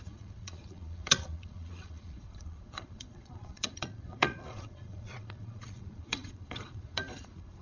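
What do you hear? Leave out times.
Chopsticks stirring and turning chicken drumsticks in sauce in an electric skillet: wet stirring with many small clicks and knocks of the chopsticks against the pan, and a few sharper knocks in the later part.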